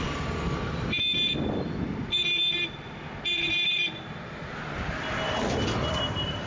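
A vehicle horn sounding three short beeps, each about half a second long and a second or so apart, over steady background noise from outside.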